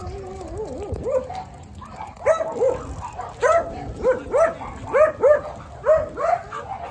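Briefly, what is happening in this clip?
A dog yapping and whining in high-pitched calls.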